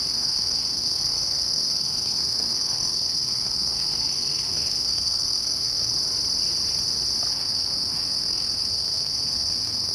水上巷, 桃米里, Puli Township - Cicadas cries
Facing the woods, Raindrop sound, Cicadas cries
Zoom H2n MS+XY